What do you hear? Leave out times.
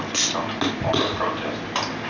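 Film soundtrack played through a TV and recorded by a phone.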